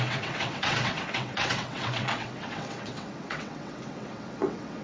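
Typing on a computer keyboard: scattered, irregular key clicks, a few louder strokes in the first seconds, thinning out toward the end.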